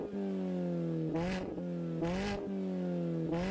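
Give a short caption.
Chevy Cruze engine through a resonator-delete exhaust that dumps out under the car, revving over and over.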